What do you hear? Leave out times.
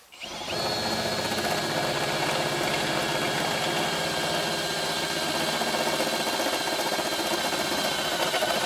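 Cordless drill driving a step drill bit made for thick steel into quarter-inch steel plate.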